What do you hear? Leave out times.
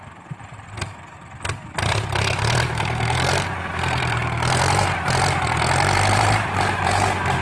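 Ford 6640 tractor's diesel engine running under load as the tractor pushes and levels soil with its front blade, the engine note rising and falling with the work.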